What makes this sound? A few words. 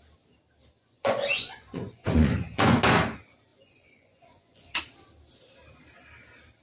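knocking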